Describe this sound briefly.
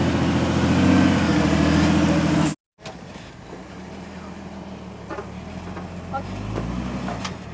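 A Jeep's engine running under load as it crawls up steep slickrock, its pitch shifting with the throttle.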